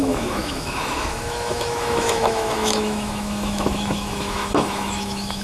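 Brushless electric motor and propeller of an E-flite Carbon-Z RC plane winding down, its falling whine fading out within the first half second. Then faint handling clicks, with one sharp click about five seconds in, over a faint steady hum.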